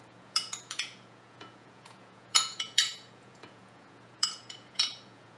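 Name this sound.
spoon and bowl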